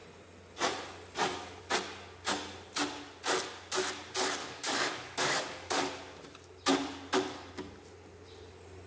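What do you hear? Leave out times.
A soft ball of dioul (brick pastry) dough dabbed again and again onto a copper pastry plate to lay down a thin sheet.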